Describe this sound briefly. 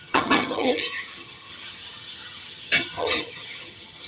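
Steel slotted spoon scraping and clinking against the side of an aluminium cooking pot while chicken pieces are stirred into a thick onion-tomato masala to fry them.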